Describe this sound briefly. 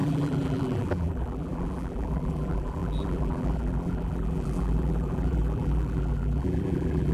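Kawasaki Ninja ZX-10R's inline-four engine running on the move.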